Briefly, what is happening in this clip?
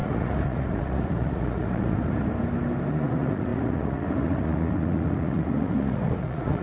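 Hino LKG-KV234N3 city bus's diesel engine pulling through the gears.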